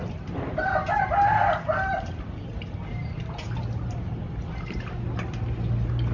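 A rooster crowing once, about half a second in, the loudest sound. Under it, small splashes and rubbing of hands washing a fish in a steel bowl of water, with a low steady hum starting about halfway through.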